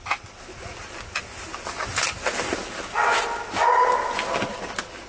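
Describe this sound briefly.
Hunting dogs barking and baying at a wild boar in clusters of calls.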